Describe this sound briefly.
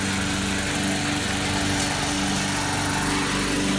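Walk-behind lawn mower's engine running steadily while mowing.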